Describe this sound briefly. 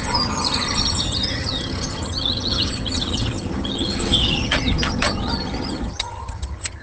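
Many birds calling and chirping together in a dense morning chorus.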